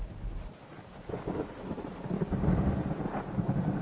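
Rain on a moving car, heard from inside the cabin as a steady hiss with a low rumble that grows louder about one and a half seconds in.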